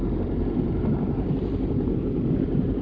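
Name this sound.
jet ski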